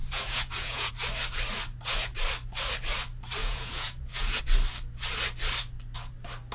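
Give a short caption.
Paintbrush bristles brushing back and forth across a stretched canvas.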